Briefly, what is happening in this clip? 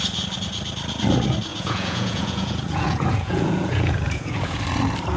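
Leopard growling: a run of low, rough growls during courtship, as a female in season presses a young male to mate.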